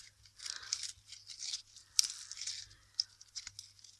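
Crunchy crisp slime mixed with snow slime being squeezed and kneaded by hand, giving a fine crackling with scattered sharp pops and clicks.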